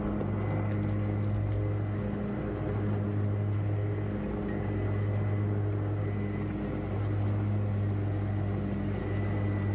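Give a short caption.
Riding lawn mower's engine running steadily while mowing, a constant low hum with a thin high whine above it.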